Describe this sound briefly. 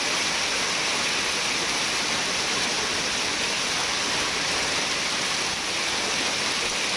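Heavy rain mixed with hail pouring down onto a street and parked cars, a steady dense hiss.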